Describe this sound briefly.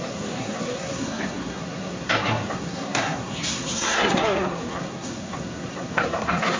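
Hydraulic excavator's diesel engine running steadily while its bucket crashes through metal sheeting and demolition rubble, with repeated metallic clanks and clattering crashes throughout.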